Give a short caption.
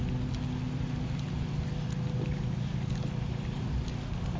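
Motorboat engine running steadily at low speed: an even hum over a low rumble.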